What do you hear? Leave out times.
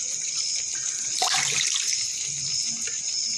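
A steel spoon stirring liquid dal in a steel kadai, knocking and scraping against the pan in several sharp clinks.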